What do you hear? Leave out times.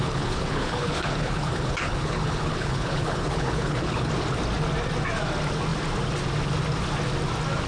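Deep fryer of chapssal kkwabaegi, twisted glutinous-rice doughnuts, sizzling and bubbling steadily in hot oil over a low hum.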